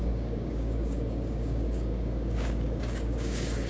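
Hands rubbing together, with a short dry rustle about two and a half seconds in and a longer one near the end, over a steady low hum.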